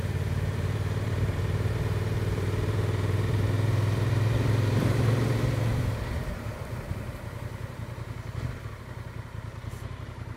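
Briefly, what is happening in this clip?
Honda XL750 Transalp's parallel-twin engine running steadily under way.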